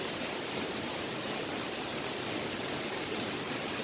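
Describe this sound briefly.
A waterfall running full after recent rain: a steady, unbroken rush of pouring water, like thunder.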